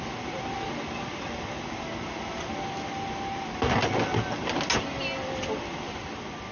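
Steady hum of an airliner cabin's air system, with a few loud knocks about four and five seconds in as overhead luggage bins are pushed shut.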